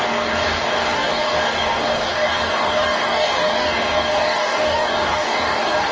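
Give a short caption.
Handheld heat gun running steadily: a constant rush of blown air with a fixed whine from its fan motor, playing hot air over window tint film to shrink it onto the glass.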